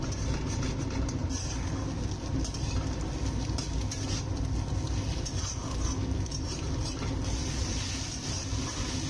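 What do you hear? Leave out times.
Food frying in oil in a wok with a steady sizzle, stirred and scraped with a metal spatula.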